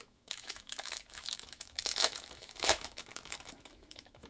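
Merlin Chrome trading-card packs being opened and handled: foil wrappers crinkling and tearing and cards rustling in an irregular crackle, with a couple of louder crackles about two and three seconds in.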